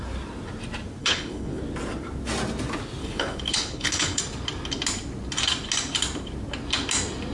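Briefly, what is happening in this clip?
Irregular metallic clicks, taps and clanks of hand tools and metal fittings knocking against engine parts while charge-pipe bolts and clamps are worked into place, some coming in quick runs of several clicks.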